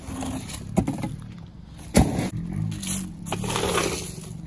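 Two sharp knocks, the louder one about two seconds in, then scraping and rattling as a floor jack is rolled across the pavement.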